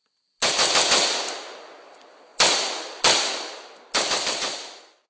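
AR-15-style rifle fired in rapid semi-automatic strings: a quick string of about four shots, two single shots, then another quick string of about four. Each string trails off in a long echo.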